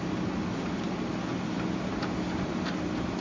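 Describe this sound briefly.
Diesel engine of a JCB 3DX backhoe loader running steadily under load as the backhoe arm digs soil, with a few sharp knocks.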